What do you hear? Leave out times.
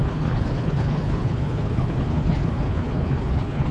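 City street traffic: motor vehicles running past with a steady low engine hum, and people's voices mixed in.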